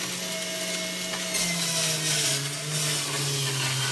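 Electric juicer motor running with a steady hum. About one and a half seconds in, the hum drops lower and a rough hiss joins as vegetables are pushed in and the motor takes the load.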